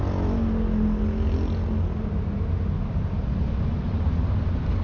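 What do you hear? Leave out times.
Street traffic: a steady low engine rumble.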